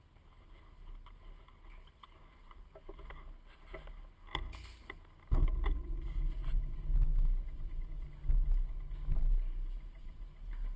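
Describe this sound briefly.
Muffled background noise of a crowd walking through a station passage, with scattered short knocks and clicks.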